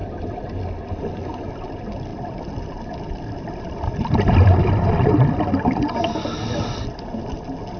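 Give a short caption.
Underwater sound of scuba divers' breathing regulators: gurgling and rumbling bursts of exhaled bubbles.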